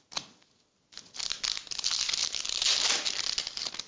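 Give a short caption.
Foil wrapper of a Marvel Annual trading-card pack torn open by hand: a few small crinkles.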